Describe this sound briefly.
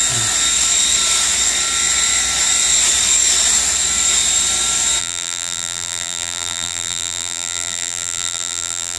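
Handheld electric shaver running steadily against a man's cheek and jaw, cutting off beard hair, with a constant high-pitched motor whine.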